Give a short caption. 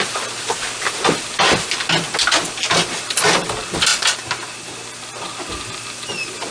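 Footsteps of two people walking across a room and out through a doorway.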